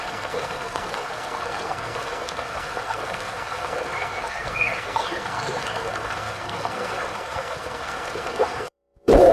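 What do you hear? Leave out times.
Steady rush of a small stream of running water.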